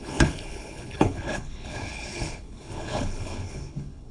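Steel parts of a Browning 1919 machine gun being handled and fitted into the receiver: two sharp metal clicks in the first second and a half, then light scraping and rubbing of metal on metal.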